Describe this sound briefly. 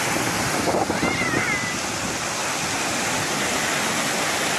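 Water spilling over the lip of a small weir into a foaming pool below: a steady, even rushing.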